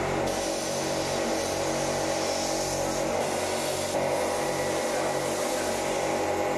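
Handheld electric cup-type paint spray gun running steadily as it sprays body paint onto a performer's skin, a continuous hiss with a steady motor hum.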